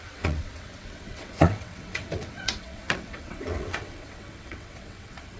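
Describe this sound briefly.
Seagull knocking its beak on the windowsill: a string of irregular sharp taps and knocks.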